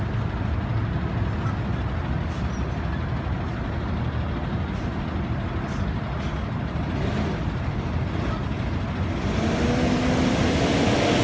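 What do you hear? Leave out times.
Heavy vehicle engines, a box truck and a bus, idling with a steady low hum.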